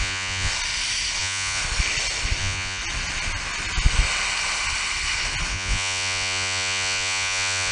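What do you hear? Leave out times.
Pressure washer cleaning concrete: a steady machine hum under the rushing hiss of high-pressure water from a spinning surface cleaner.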